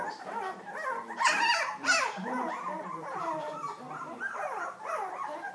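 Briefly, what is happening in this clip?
Young puppies whimpering and yipping, many high, wavering cries overlapping one another.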